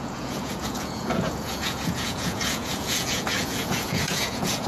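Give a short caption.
Fillet knife sawing back and forth between the skin and flesh of a golden trevally fillet on a cutting board.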